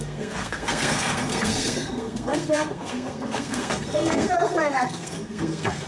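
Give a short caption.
Indistinct voices in a small enclosed room.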